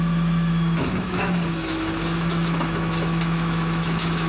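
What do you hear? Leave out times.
Rear-loader garbage truck's diesel engine running steadily to drive the packer, its note dipping briefly a few times, with several sharp cracks and knocks of bulk items being crushed in the hopper.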